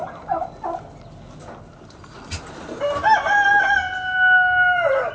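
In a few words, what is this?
rooster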